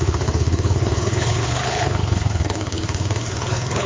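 A motor vehicle engine idling nearby with a steady, rapid low pulse, its note dropping slightly about halfway through.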